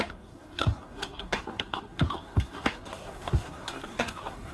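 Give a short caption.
Close-miked chewing and mouth sounds of someone eating spicy som tam salad.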